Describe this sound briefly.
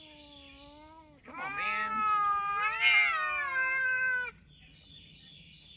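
Two cats squaring off nose to nose, trading long, drawn-out yowls (caterwauling) that rise and fall in pitch.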